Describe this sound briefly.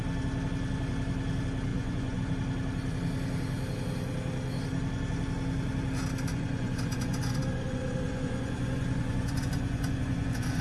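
LS XR4140 compact tractor's diesel engine running steadily at low revs as it creeps along with a round bale raised on the front forks.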